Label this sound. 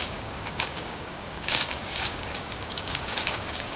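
plastic bag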